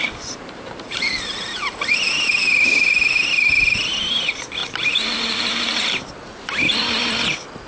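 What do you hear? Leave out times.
Axial radio-controlled crawler's electric motor and geartrain whining in repeated throttle bursts, the pitch rising and falling with each burst and cutting off between them. The truck lies on its side in a snowbank and makes no headway.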